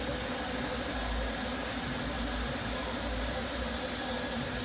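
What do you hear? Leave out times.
MultiCam MG-series CNC router running: a steady rushing hiss of the spindle and its dust-collection vacuum, with a thin high whine and faint hums that shift pitch a few times.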